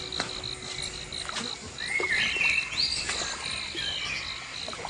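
Forest ambience: an insect chirping in a steady high-pitched pulse, about four chirps a second, with a few rising and falling bird whistles around the middle and light clicks of gear being handled.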